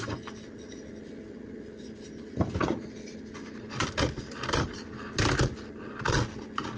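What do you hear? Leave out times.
Hand carving tools, a knife and a gouge, cutting and scraping into cottonwood bark: irregular short scratchy strokes.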